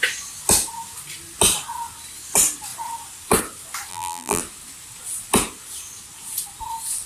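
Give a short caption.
Axe chopping into a coconut palm trunk by hand.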